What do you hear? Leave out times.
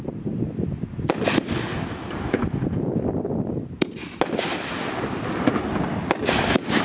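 A consumer aerial firework cake on the ground firing its shells one after another: about a dozen sharp bangs at uneven spacing, some in quick pairs, over a continuous hiss and crackle.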